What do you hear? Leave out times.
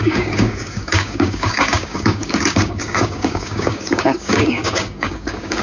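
A cardboard parcel box being opened by hand: irregular clicks, scrapes and rustles of cardboard flaps, tape and packaging.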